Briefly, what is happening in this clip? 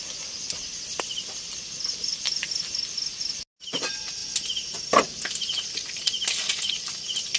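Insects chirping and droning.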